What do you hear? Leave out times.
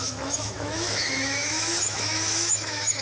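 Nissan R32 Skyline doing a burnout: the engine is held at high revs while the rear tyres spin and screech.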